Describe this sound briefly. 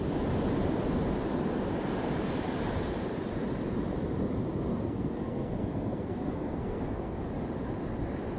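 Ocean surf breaking and washing up the beach in a steady wash, with wind buffeting the microphone.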